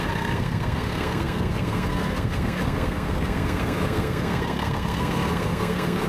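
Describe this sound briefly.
Go-kart engine running hard under the driver, heard from the seat.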